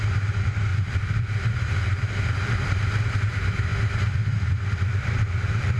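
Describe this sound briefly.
Off-road vehicle's engine running steadily under throttle while riding.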